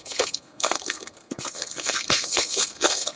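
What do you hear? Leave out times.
Plastic shrink-wrap being torn and crinkled off a cardboard box of trading cards, in irregular rips and crackles with short pauses and one sharp click part-way through.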